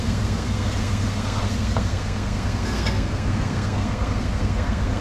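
Steady background din of a fish-market hall: a constant low machinery hum under a noisy wash, with faint voices and a few small sharp knocks and clicks from the cutting work.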